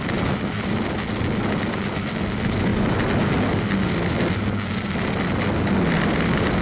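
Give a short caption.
SK450 quadcopter's brushless electric motors and propellers buzzing steadily, their pitch wavering a little with throttle, heard through the onboard camera's microphone.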